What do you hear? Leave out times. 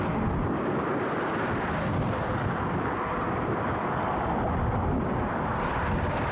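Jet airliner engines running, with faint whining tones that glide slowly downward, mixed with heavy gusting wind buffeting the microphone.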